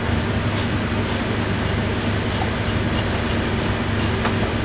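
Tailor's shears snipping along the seam of wool suit trousers, faint short crisp cuts about twice a second, over a steady low hum of room noise.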